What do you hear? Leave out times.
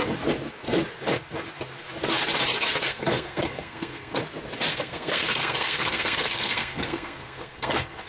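Soapy clothing scrubbed by hand against the ridged washboard of a concrete laundry sink: wet rubbing and squishing in stretches, with quieter pauses in between.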